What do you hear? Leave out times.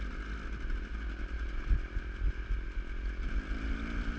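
Enduro dirt bike engine running and revving as it rides over a rough, rocky trail, with frequent knocks and rattles from the bumps.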